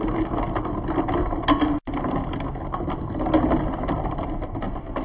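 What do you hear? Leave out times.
A long spoon stirring ice in a glass carafe of drink, with light clinking and rattling of ice and metal against the glass over low room noise.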